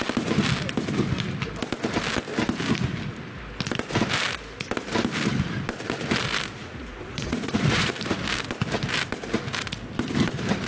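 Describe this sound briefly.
Fireworks display: a dense run of sharp bangs and pops in quick, irregular succession.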